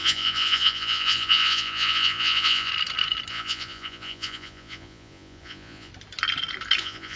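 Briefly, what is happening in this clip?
Metal straw stirring ice cubes in a glass mason jar of iced coffee: quick clinking and rattling of ice against glass and metal.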